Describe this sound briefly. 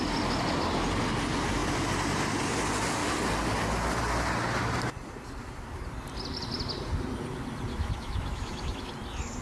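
Roadside ambience: a car passing on the road.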